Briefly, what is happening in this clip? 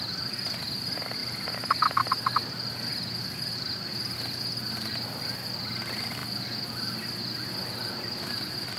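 Dying cicada buzzing weakly and brokenly.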